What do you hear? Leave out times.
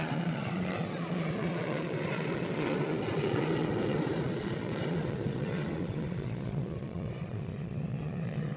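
Aircraft engine passing overhead.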